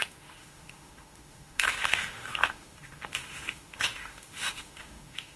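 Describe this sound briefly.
Plastic spoon stirring and scooping crunchy cereal in a creamy mix in a clear plastic bowl.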